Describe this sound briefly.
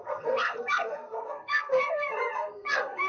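Shelter dogs barking, sharp repeated barks with high wavering whines and yips mixed in.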